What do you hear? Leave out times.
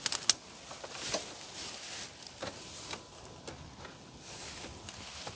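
Dry grass and brush rustling and crackling as a rusted KTM RC 200 wreck is dragged upright out of the undergrowth, with sharp irregular knocks and rattles from its loose, corroded frame and panels.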